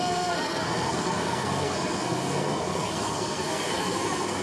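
UAZ off-road trophy truck's engine running hard at high revs while its mud tyres spin through a deep mud-and-water pit, flinging mud and slurry.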